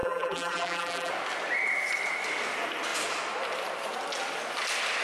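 Ice hockey rink sounds during play: skates scraping on the ice and sticks knocking around a faceoff, with a few sharp clacks and a short steady high tone, like a whistle, about two seconds in.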